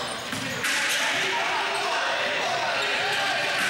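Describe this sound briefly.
A large group of students shouting and cheering in an echoing sports hall, over running feet thudding on the court floor.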